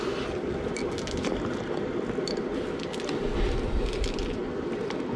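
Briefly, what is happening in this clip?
Wet squelching and crunching of a mackerel head being handled and a large hook worked into it as bait, with scattered small sharp clicks.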